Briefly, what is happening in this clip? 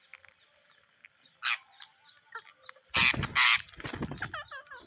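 Rose-ringed parakeets feeding as a flock, giving short sharp squawks and chirps now and then, over a fast high ticking trill that comes and goes.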